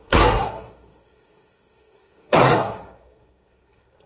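Two rifle shots about two seconds apart, each ringing out with a short echo off the range's walls and roof, then a light click near the end.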